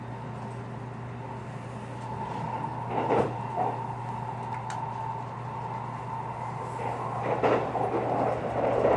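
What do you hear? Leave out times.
Running noise inside a JR Kyushu Series 783 electric train at speed: a steady rumble and low hum.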